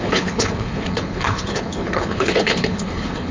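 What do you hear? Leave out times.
Irregular clicks, taps and knocks of small plastic parts being handled as the ice machine's float switches, their rubber grommets and wire leads are pulled out and unplugged.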